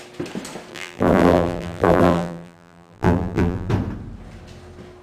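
Three loud bangs about a second apart, each dying away over most of a second; the last fades more slowly.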